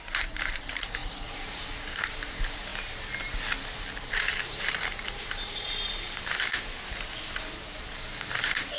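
Scattered light clicks and taps of small objects being handled, over faint room tone.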